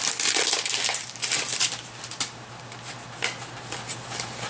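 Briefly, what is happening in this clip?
Trading-card pack wrappers crinkling and cards being handled, in irregular bursts of rustling.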